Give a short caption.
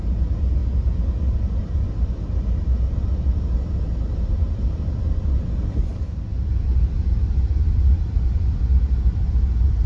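A steady low rumble that rises and falls slightly in loudness, with no clear single event.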